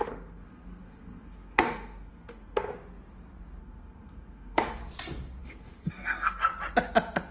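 Wooden knocks and clacks from a wooden whack-a-mole cat toy box as its pegs are pushed through the holes and the cat bats at them: a handful of separate knocks, then a quick run of clattering knocks near the end.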